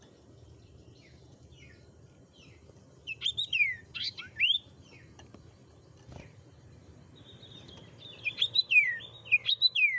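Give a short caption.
Common iora (sirtu) calling.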